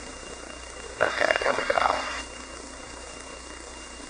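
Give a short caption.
Van's RV light aircraft's engine droning steadily at low power around the landing.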